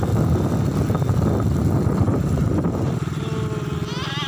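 Motorcycle engine running while riding, with wind buffeting the microphone. About three seconds in, the rumble thins and the engine settles to an even beat. A brief high voice sounds near the end.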